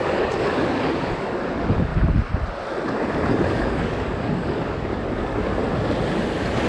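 Big waves splashing against a concrete-block breakwater, with strong wind on the microphone; a heavier low surge comes about two seconds in.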